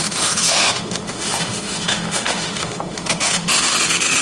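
A very sharp M390-steel slipjoint knife blade slicing through sheets of printer paper: several drawn-out papery rasps with light clicks and paper rustle between the strokes.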